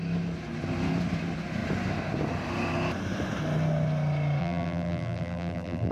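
A 1970s Ford F-100 pickup driving by, its engine running with a steady hum that sinks slightly in pitch over the last few seconds.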